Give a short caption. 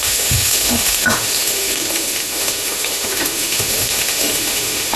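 Sliced onions sizzling as they fry in olive oil in a stainless steel pan, with a wooden spoon scraping and tapping against the pan now and then as they are stirred.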